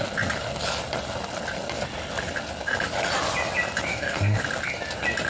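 Wooden spatula stirring noodles in a Quechua MH500 camping pot, tapping and scraping against the metal pot in scattered light knocks over a faint steady hiss.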